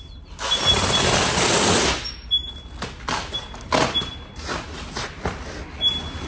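Factory handling noise at a foil-faced insulation panel. A loud rasping hiss lasts about a second and a half, then scattered knocks, clicks and rustles follow.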